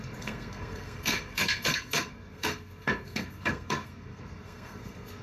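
Hammer striking a Fiat tractor brake band on a jig, setting the rivets of a new brake lining: about ten sharp metallic blows in quick succession, starting about a second in and stopping about four seconds in.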